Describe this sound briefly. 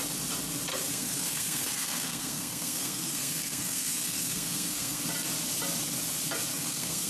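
Ostrich steaks sizzling on the grates of a gas grill, with a wooden spoon stirring and knocking in a steel pot and a few sharp clicks.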